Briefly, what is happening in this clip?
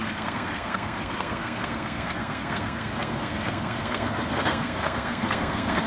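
Müller Martini Ventura book-sewing machine running, a steady mechanical clatter of many fast, even clicks.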